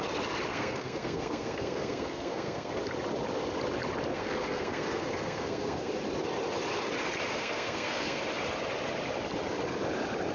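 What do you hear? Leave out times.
Ocean surf breaking on a beach: a continuous wash of foaming water.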